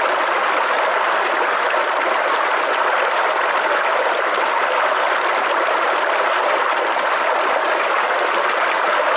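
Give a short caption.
Shallow rocky stream running over small cascades between stones: a steady, even splashing of water with no breaks or changes.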